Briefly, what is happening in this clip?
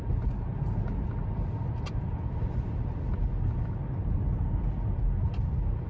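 Steady low rumble of a car's engine and tyres on the road, heard from inside the cabin while driving, with a few faint ticks.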